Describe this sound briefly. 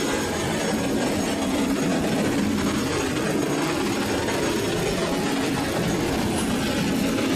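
Machinery in an ASD tug's engine room running with a steady, unbroken din.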